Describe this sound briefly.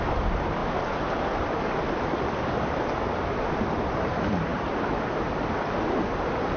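Fast-flowing river water rushing steadily over a riffle, a constant wash of white water.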